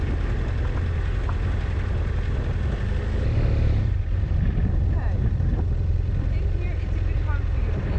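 Wind buffeting the microphone over the running BMW F800GS parallel-twin motorcycle engine as the bike rolls slowly on a gravel track. The upper hiss eases about halfway through, leaving the low, steady wind rumble.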